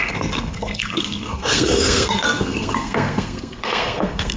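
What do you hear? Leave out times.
Several people eating: chewing, with chopsticks and spoons clicking against ceramic bowls and dishes, and a few louder bursts of eating noise.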